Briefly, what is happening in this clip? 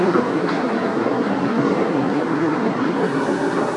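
Metro train standing at an underground platform with its doors open, giving a steady running noise mixed with the bustle of the station.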